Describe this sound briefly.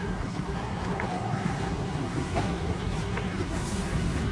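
Car engine and tyre noise heard from inside the cabin as the car drives on a wet road.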